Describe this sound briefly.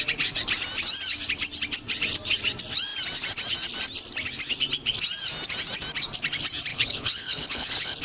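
Small-bird lure call recording: a loud, dense chatter of rapid high chirps and trills, with brighter phrases coming again and again.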